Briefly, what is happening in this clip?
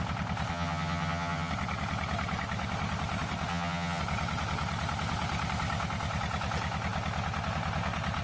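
Tractor engine running steadily as it pulls a heavy bundle of cut branches across a field.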